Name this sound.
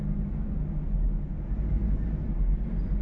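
traffic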